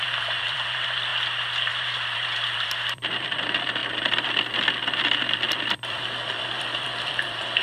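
Pictek HP007B white noise machine playing recorded water sounds through its small built-in speaker: a steady rushing hiss. It cuts out briefly about three seconds in and again about six seconds in, as the machine steps to the next preset sound, the second one fuller in the low end.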